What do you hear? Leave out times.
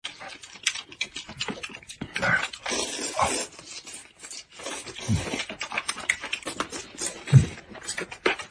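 Close-miked eating: wet chewing, lip-smacking and slurping as two people eat noodles and deboned chicken feet, with many short irregular mouth clicks.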